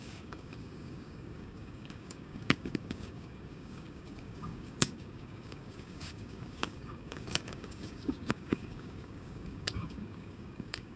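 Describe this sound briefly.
Plastic pipe fittings handled by hand: scattered sharp clicks and light knocks as a compression elbow is fitted onto 20 mm HDPE irrigation pipe.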